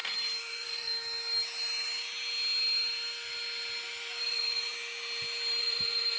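HAN RIVER HRXCQ03WT cordless stick vacuum running on carpet, its motor a steady high whine. Near the end the sound cuts, and the motor winds down with a falling whine as it is switched off.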